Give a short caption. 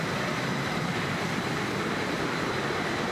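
Steady machinery noise of a running snack chip production line, a constant wash of noise with a faint high whine above it.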